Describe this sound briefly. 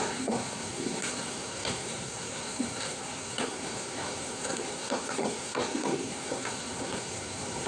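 Wooden spoon stirring a thick curry in an open pressure cooker pot, knocking and scraping irregularly against the pot's metal sides over a steady sizzle from the pot.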